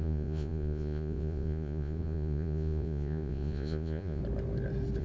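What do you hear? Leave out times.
Cabin noise inside an Airbus A330-300 taxiing: the engines at low power give a steady low rumble with one steady mid-pitched hum over it.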